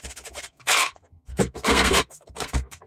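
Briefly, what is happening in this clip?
Metal bar clamps being set and tightened around a glued wooden drawer box during glue-up: a string of knocks, clicks and scrapes of metal on metal and wood, with a few louder clunks.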